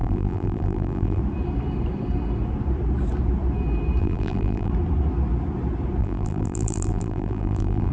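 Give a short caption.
Steady low background rumble.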